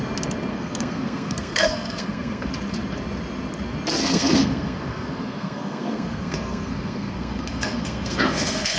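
Steady low running noise of a heavy truck. A sharp click comes about two seconds in, a short hiss about four seconds in, and several more brief hisses near the end.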